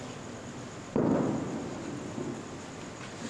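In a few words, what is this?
microphone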